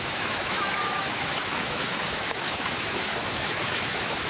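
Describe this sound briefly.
Floodwater spilling over the edge of a road in a thin sheet, a steady rushing of water.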